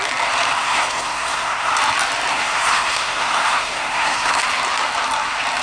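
Very old hand-cranked meat grinder crushing roasted sunflower seeds into meal: a steady gritty grinding dotted with many small cracks and clicks.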